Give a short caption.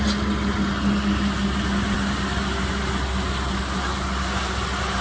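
Truck tractor unit's diesel engine running steadily under load as it drags a disc harrow through the soil.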